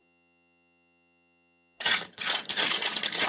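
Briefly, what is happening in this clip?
Foil Pokémon booster pack wrapper being torn open and crinkled in four bursts.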